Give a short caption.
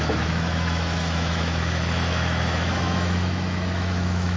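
Komatsu PC350LC long-boom excavator's six-cylinder diesel engine running steadily under work.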